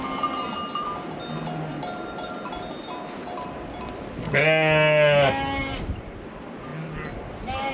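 A flock of sheep and goats calling. About halfway through, one animal gives a loud, wavering bleat lasting about a second. A shorter, fainter bleat comes near the end, and other faint calls from the flock carry on underneath.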